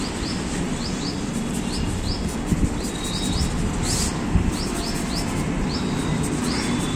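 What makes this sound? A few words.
bird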